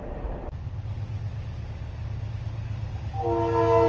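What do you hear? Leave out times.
GE Dash 9 diesel locomotives running.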